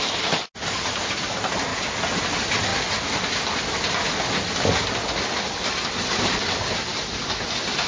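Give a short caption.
Heavy rain mixed with hail pelting bare earth and corrugated tin sheets and roofs: a dense, steady patter of countless small hits.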